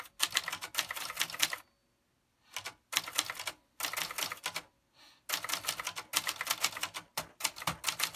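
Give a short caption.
1969 Remington 333 portable manual typewriter being typed on: rapid key and typebar strikes in bursts, with short pauses between runs.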